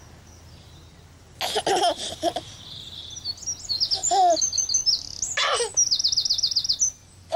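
A baby giggling and cooing in short bursts, with birds chirping between the laughs and a quick trill of high notes a little after the middle.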